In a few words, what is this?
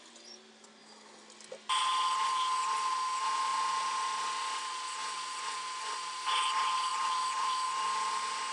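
belt sander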